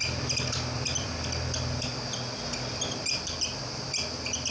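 Dry-erase marker squeaking and scratching on a whiteboard as a line of handwriting goes down: many short, high strokes in an irregular run, over a steady low hum.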